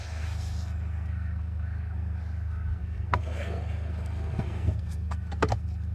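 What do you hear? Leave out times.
Kick scooter wheels rolling on a concrete skatepark bowl, with sharp clacks of wheels and deck striking the concrete.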